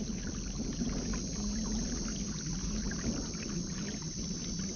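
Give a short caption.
Water sloshing against the hull of a fishing kayak under a steady low rumble, with faint small ticks and a constant high hiss behind.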